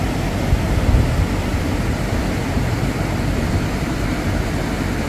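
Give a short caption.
Torrent of storm floodwater rushing and churning across the beach into the sea: a steady rushing noise with a low rumble underneath.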